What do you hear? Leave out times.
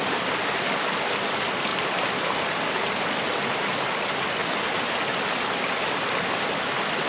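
Small mountain creek rushing over rocks.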